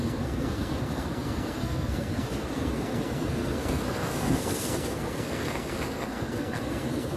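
Surf breaking and washing onto a rocky shore, with wind buffeting the phone's microphone; a short knock about four and a half seconds in.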